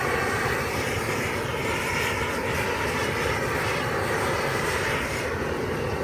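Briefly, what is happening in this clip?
Large flamethrower-style torch blasting a continuous jet of flame: a loud, steady rushing roar with a slowly wavering tone.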